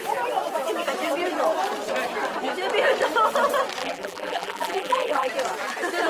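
Several people chattering and talking over one another at close range, with no other sound standing out.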